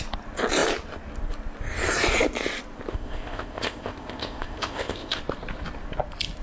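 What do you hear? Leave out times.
Close-miked eating: pork sausage being bitten and chewed.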